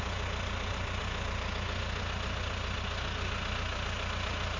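A telehandler's engine idling steadily.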